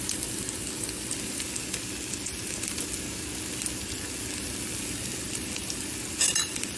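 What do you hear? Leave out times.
Battered banana slices frying in a little oil in a pan.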